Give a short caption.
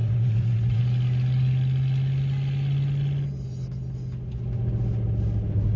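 The Ford Courier pickup's swapped-in engine, heard from inside the cab and exhausting through vertical stacks through the bonnet.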